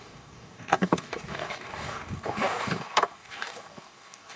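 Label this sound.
fish splashing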